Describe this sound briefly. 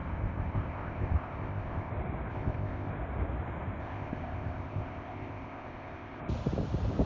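Rough sea surf breaking and washing against a stone sea wall and its shingle foot, with strong wind buffeting the microphone.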